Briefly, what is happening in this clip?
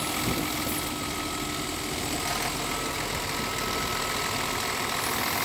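Scania R tractor unit's inline-six diesel engine idling steadily, heard close up in the open engine bay.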